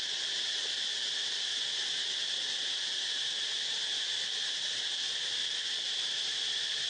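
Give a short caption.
A steady, fairly loud chorus of insects.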